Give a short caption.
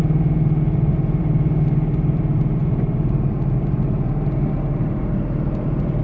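Car engine and road noise heard from inside the cabin while driving.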